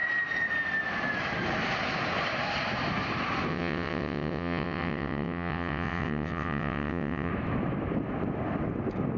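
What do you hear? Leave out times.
Boeing 767-300ER's jet engines running as the airliner flies low past on landing.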